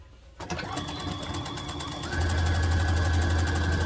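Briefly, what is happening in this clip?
Electric sewing machine stitching a straight seam through cotton fabric.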